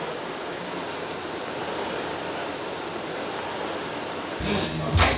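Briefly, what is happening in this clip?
Steady fan-like rushing noise.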